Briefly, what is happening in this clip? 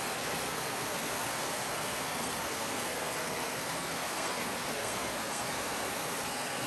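Shallow creek water flowing, a steady, even sound that holds constant throughout.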